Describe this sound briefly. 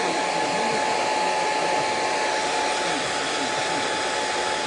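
Handheld hair dryer blowing steadily on a toy poodle's coat.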